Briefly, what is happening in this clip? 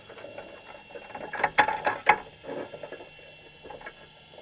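Irregular clicking, rattling and scraping in a crab pot on the sea floor, heard underwater through the camera housing.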